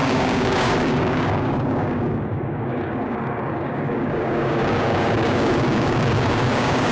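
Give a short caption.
A Eurofighter Typhoon's twin EJ200 turbofans run at high power with afterburners lit as the jet climbs and turns overhead.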